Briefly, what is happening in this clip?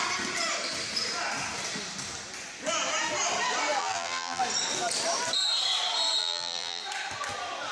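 Basketball game in a large gym: a ball bouncing on the court floor amid spectators' and players' talk and shouts, all echoing in the hall.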